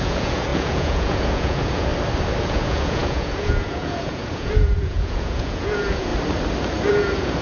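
Sea water rushing and breaking between two ships steaming close alongside, with wind buffeting the microphone as a low rumble and a gust about four and a half seconds in.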